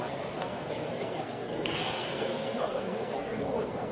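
Indistinct chatter of voices in a hall, with a short hissing noise about two seconds in.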